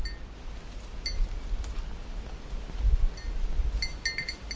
south from Machico - goat bells
a few goats grazing and ringing their bells while moving about.